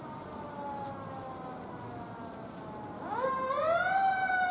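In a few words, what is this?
fire engine siren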